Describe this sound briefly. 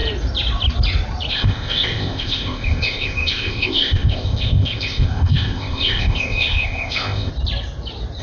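Birds chirping continuously.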